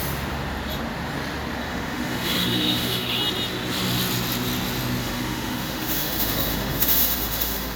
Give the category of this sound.
Soundscapes > Urban